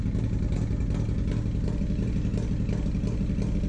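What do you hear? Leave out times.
1994 Harley-Davidson Road King's 80-cubic-inch Evolution V-twin, breathing through a CV40 carburettor and a Screamin' Eagle 2-into-1 exhaust, running steadily and loudly. This is the bike's sound with its carburettor fault, which the owner says makes it stumble and miss on light throttle.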